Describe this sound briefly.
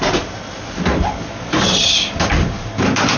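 Kitchen cabinet doors being opened and shut.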